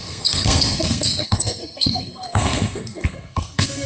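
Basketballs bouncing on an indoor gym court: irregular sharp thuds roughly a second apart, ringing in the hall, with brief high squeaks between them.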